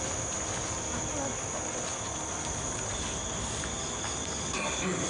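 Steady high-pitched chirring of night insects over a constant low rumble, with a brief murmured voice about four and a half seconds in.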